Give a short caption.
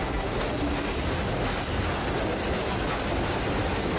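Autorack freight cars rolling steadily past close by: a continuous rumble and clatter of steel wheels on the rails.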